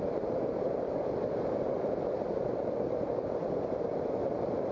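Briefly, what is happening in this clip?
Steady rush of airflow over a GoPro Hero 3 riding on a Raptor 1600 FPV model plane in flight. It is an even, unchanging noise with no clear motor tone standing out.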